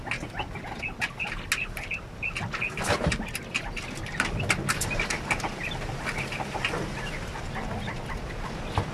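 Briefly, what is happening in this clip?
Young partridge chicks peeping in short, high chirps, over and over.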